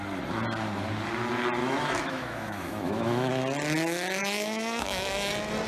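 Rally car engine at high revs under hard acceleration: the note dips, then climbs steadily for about two seconds before dropping abruptly about five seconds in.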